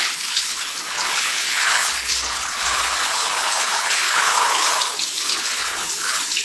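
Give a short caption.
Handheld shower head spraying water onto a dog's wet coat and the tiled floor: a steady hissing patter of water that swells and fades.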